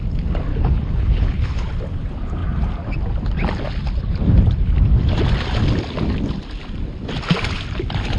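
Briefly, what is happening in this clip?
Strong wind buffeting the microphone as a deep, unsteady rumble, with choppy water slapping and splashing against a small boat's hull.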